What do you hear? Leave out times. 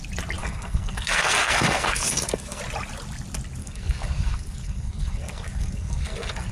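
Shallow seawater washing and trickling over coral rubble at the water's edge, in several rushing swells.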